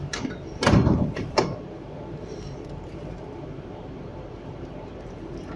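Plastic clicks and a brief scrape from a Nespresso capsule machine's lever and capsule slot being worked by hand, about half a second in, as a refilled, foil-covered capsule is fitted that doesn't want to go in.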